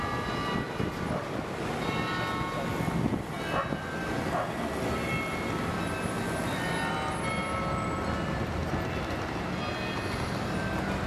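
Busy city-square street ambience: crowd chatter and traffic, with high ringing tones that come and go.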